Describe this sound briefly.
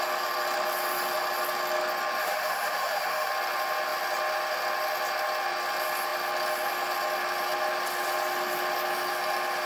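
Wood lathe motor running at a steady pitch, with a hand-held pad rubbing against the spinning spalted cherry goblet as it is sanded or finished.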